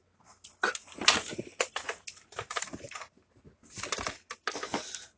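Handling noise close to the microphone: irregular rustles, clicks and crinkles in short bursts, as objects and a toy are moved about.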